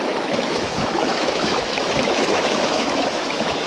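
Steady rush of moving river water around a small boat.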